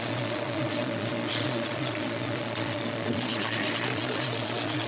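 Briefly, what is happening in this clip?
Mechanical pencil scratching on paper as lines are sketched, over a steady low hum.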